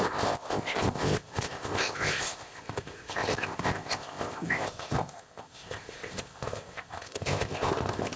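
A caver's clothing and body scraping and rustling against rough lava rock while squeezing through a very tight passage, with irregular scuffs and knocks.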